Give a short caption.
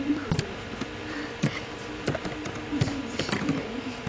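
Computer keyboard typing.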